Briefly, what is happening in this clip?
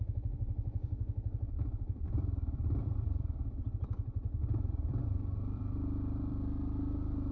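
Yamaha MT-15's 155 cc single-cylinder engine running under way.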